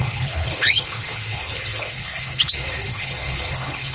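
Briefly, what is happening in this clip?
Female canary calling to a male.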